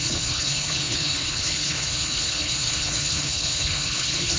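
Battery-powered K'nex Raptor ride's motor and plastic gears running steadily: a constant hiss-like whir with a faint low hum underneath.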